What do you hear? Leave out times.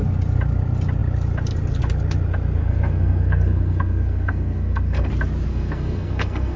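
Kenworth T680 semi-truck's engine and road noise heard inside the cab.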